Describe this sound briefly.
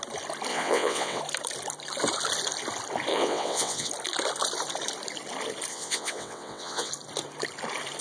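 Water splashing and trickling around a kayak being paddled.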